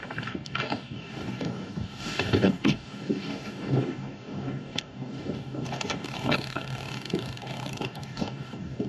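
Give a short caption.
Handling noise on a Nucanoe Frontier 12 fishing kayak: rod and gear knocking and clicking against the plastic hull.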